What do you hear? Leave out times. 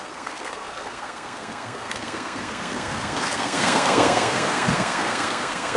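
Ocean waves.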